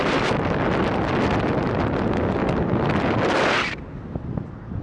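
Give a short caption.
Wind rushing over the microphone of a camera mounted on the outside of a moving car, loud and steady.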